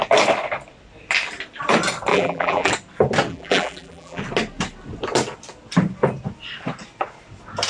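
Plastic milk tea cup and lid being handled and fitted, giving a string of irregular sharp clicks and knocks.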